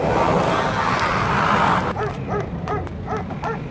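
A noisy wash in the first half, then a small dog yapping quickly, about four high yaps a second, from about halfway through.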